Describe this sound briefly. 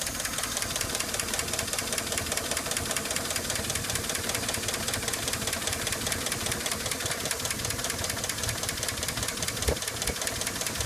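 1999 GMC Sierra's 5.3-litre V8 idling with its valve cover off, the exposed valvetrain giving a rapid, even ticking with a few louder clicks. It is the tick of a dead lifter that cleaning has not cured, on an engine with poor oil pressure.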